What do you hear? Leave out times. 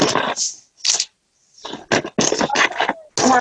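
Pieces of charcoal and small stones clicking and rattling in irregular handfuls as they are dropped and mixed into an orchid planting cone.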